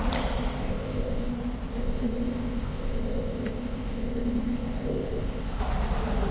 Unnamed Road, Bremen, Germany - Valentin bunker, birds
The Valentin bunker in Bremen never got up and running in time during the war. Despite being heavily bombed, its brutal structure still remains; a chilling account of the horrors, forced labour and the crazed megalomania of the war. The bunker has become a habitat for birds, pigeons and swallows that nest and fly through this vast space.
Deutschland, 12 May 2020, 15:10